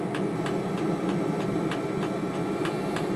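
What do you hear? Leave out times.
Webasto water coolant heater running steadily during warm-up just after lighting.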